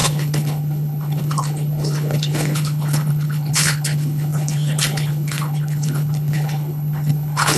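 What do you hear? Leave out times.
Crisp fried panipuri shells cracking and being crunched and chewed.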